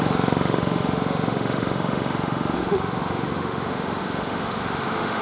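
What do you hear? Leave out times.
Highway traffic: buses and three-wheeled auto-rickshaws driving past one after another, the engine sound swelling and fading in three waves, with horn toots.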